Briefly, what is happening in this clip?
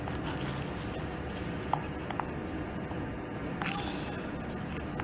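Bare feet thudding and stepping on gym mats over a steady background hiss.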